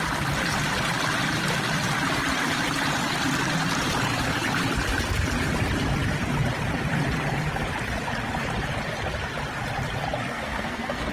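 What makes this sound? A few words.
stream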